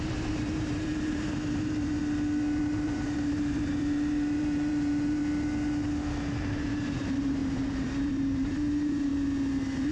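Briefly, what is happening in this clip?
BMW S1000RR inline-four engine running at high revs under heavy wind rush.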